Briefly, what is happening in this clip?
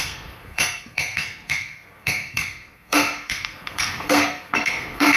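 Wooden spoon tapping on a hollow tube as a makeshift drum: about twenty sharp wooden knocks in an uneven rhythm, some with a short hollow ring.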